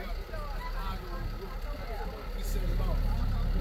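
Engine of an open safari truck running with a steady low rumble that grows louder about two and a half seconds in as the vehicle gets under way. Passengers laugh and chatter over it.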